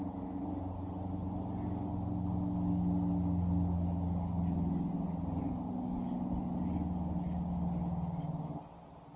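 A low, steady droning hum of several held tones that swells slightly and then cuts off about eight and a half seconds in.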